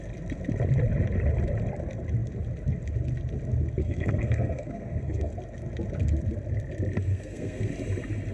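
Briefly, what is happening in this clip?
Underwater water noise picked up through an action camera's waterproof housing: a steady low rushing.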